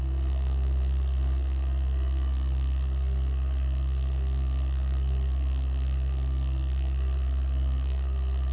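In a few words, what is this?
skid steer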